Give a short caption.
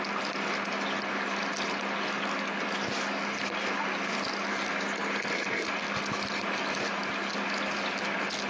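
Steady hiss and a low hum, with a few faint irregular clicks and handling noises; the wristwatch held up to the microphone ticks too quietly to stand out.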